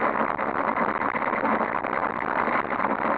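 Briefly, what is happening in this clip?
Steady rush of wind and tyre noise from a fixed-gear bicycle rolling along pavement, picked up by a handlebar-mounted action camera.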